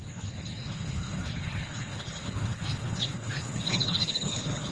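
Crickets calling: a steady high-pitched trill throughout, with a short, rapidly pulsed chirp from another insect about four seconds in. A low, uneven rumble runs underneath.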